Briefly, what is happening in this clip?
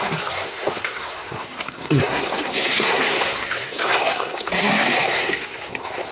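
Water sloshing and splashing as people move through shallow water catching fish by hand, in swelling washes.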